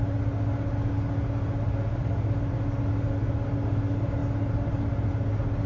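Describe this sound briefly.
Steady low mechanical hum with a constant tone and no change throughout.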